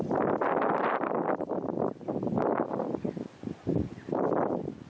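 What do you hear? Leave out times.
Wind gusting over the microphone in loud, uneven buffets with short lulls.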